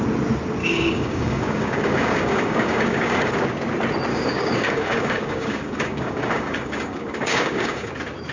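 Road traffic noise: a steady rumble of passing vehicles that fades toward the end, broken by a single sharp knock about seven seconds in.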